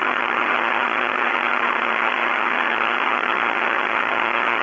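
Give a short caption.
Steady hiss with a faint hum from an open radio communications loop, heard in a pause between transmissions.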